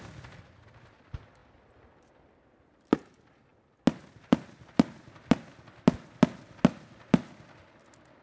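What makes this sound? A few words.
fireworks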